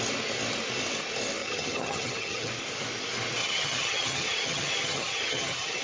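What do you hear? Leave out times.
A 200 W electric hand mixer runs steadily, its twin wire beaters whipping egg whites in a glass bowl. The whites are being beaten with sugar toward stiff meringue.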